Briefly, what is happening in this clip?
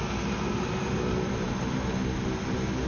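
De Havilland Canada DHC-6-300 Twin Otter turboprop engines and propellers running, heard from inside the cabin as the plane taxis.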